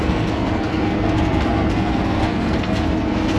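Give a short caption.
Motorhome cruising on the highway, heard from inside the cab.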